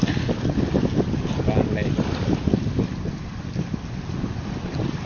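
Wind buffeting the microphone: a steady low rumble, with brief snatches of faint voices in the first half.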